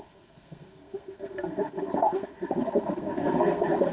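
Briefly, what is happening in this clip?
Scuba regulator exhaust bubbles heard underwater.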